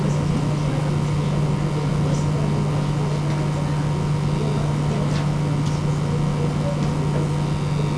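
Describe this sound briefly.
Steady low hum with faint room noise, unchanging throughout.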